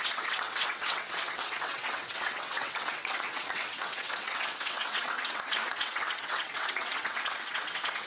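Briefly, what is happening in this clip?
Audience applauding.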